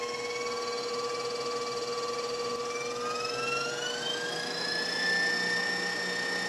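Stand mixer's motor whining as its wire whisk whips meringue for macarons. The whine climbs in pitch about two and a half seconds in, holds steady, then drops and dies away as the mixer is switched off near the end.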